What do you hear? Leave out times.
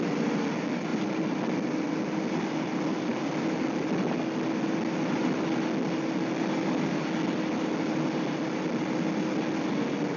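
Car engine hum and road noise heard inside the cabin while driving, a steady drone whose pitch shifts slightly now and then.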